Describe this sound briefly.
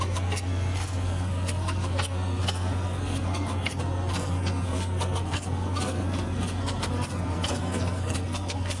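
Automatic glass-syringe filling and plugging machine running: a steady low hum with frequent light clicks and taps from the mechanism.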